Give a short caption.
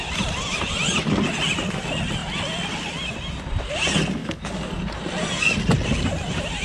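Electric drive motor and geartrain of a 1/5-scale Redcat Clawback RC crawler whining as it crawls over loose dirt. The pitch rises and falls with the throttle, louder in several surges.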